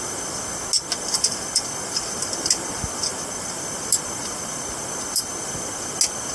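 Steel balisong (butterfly knife) being opened by hand: a scattered series of sharp metallic clicks as the handles swing on their pivots and knock together. The loudest clicks come about a second in and twice in the second half.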